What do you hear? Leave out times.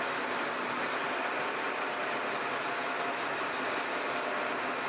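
Volvo Penta D13 inline-six marine diesel engine of an IPS1200 drive running, heard as a loud, steady engine-room din. A thin high whine rides above it and shifts in pitch a few times.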